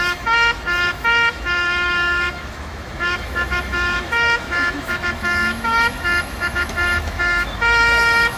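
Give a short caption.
Car horns honking in long held blasts, several horns of different pitch sounding again and again, over the low rumble of road traffic.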